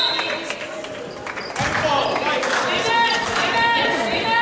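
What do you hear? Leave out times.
Basketball game in a gym: a ball bouncing on the hardwood floor among many short impacts, with unintelligible voices of players and spectators, all echoing in the large hall.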